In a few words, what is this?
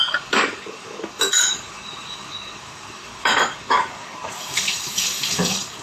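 dishes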